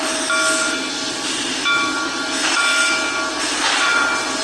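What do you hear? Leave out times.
Shay geared steam locomotive working.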